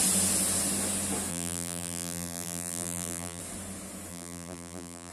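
A Class 175 diesel multiple unit moving away, its steady low engine hum and high hiss fading as it recedes.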